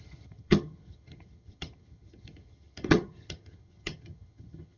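Scattered light metal clicks and ticks of a screwdriver bit working the screws of a chrome bathtub overflow plate as they are backed out, the sharpest clicks just under a second in and about three seconds in.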